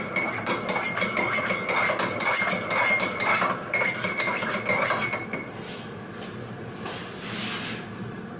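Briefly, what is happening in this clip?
A spoon stirring tea in a mug, clinking rapidly against its sides with a ringing tone.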